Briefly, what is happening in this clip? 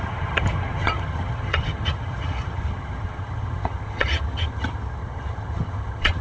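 Kitchen knife chopping cooked chiton meat on a metal pot lid: about ten sharp, irregular knocks of the blade against the metal.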